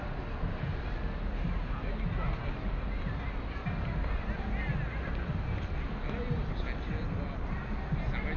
Walking through the park, Binaural recording, Zoom H6+ Soundman OKM II